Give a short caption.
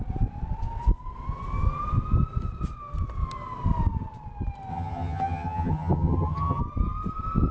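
A siren wailing.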